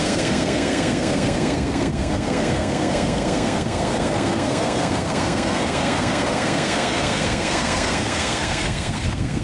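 Ocean surf breaking and washing up the beach, with one wave crashing louder about six and a half seconds in. Wind buffets the microphone, adding a low rumble.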